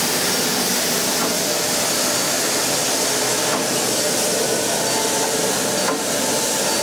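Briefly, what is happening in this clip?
Class 50 2-10-0 steam locomotive 50 3552 running in with its train and passing close by, its rumble and hiss growing louder as it comes alongside.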